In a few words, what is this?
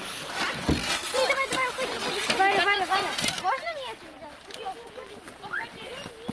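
sled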